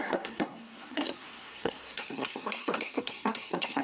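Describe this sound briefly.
Rusty parts of a 1972 lathe's carriage and compound rest being taken apart by hand: irregular metal clinks and knocks as pieces are turned, pulled and set down, with stretches of scraping and rubbing in between.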